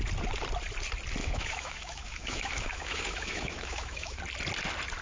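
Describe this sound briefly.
Hiking boots splashing step by step through shallow water flowing over a gravel track.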